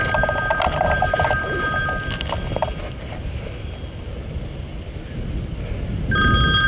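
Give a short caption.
Mobile phone ringing.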